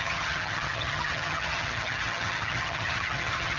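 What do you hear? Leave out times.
Steady splashing and trickling of a small backyard rock waterfall, under a faint steady hum.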